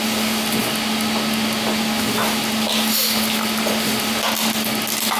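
Small plastic dropper bottles handled in gloved hands: a few short clicks and rustles, about four in the second half, over a steady low hum.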